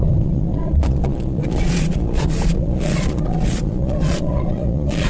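A dry, crunchy chunk of sifted sand and cement being crumbled by hand over a steel bowl: a sharp click about a second in, then about six short gritty crunches as pieces break off and grit falls into the bowl.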